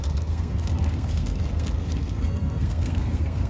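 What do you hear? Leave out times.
Steady, loud low rumble of vehicle and road noise, with scattered crackles.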